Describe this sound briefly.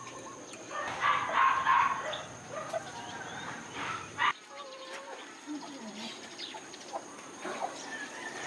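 Backyard chickens clucking, with a rooster crowing and other birds calling.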